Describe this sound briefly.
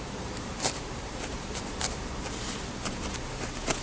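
Felting needle poking into a needle-felted wool cat nose, a short crisp click with each stab, about seven at uneven intervals, over a faint low hum.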